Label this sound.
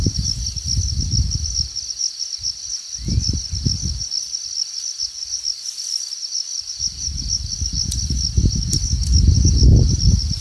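insects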